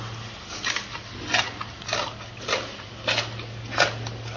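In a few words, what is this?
gorilla chewing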